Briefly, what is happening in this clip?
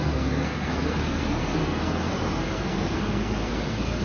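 City street traffic.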